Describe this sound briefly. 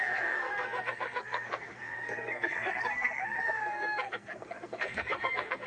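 Gamefowl chickens clucking and roosters crowing, many calls overlapping.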